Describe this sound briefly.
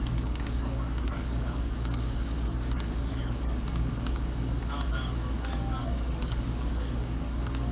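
Scattered sharp clicks of a computer mouse and keyboard being used, over a steady low hum.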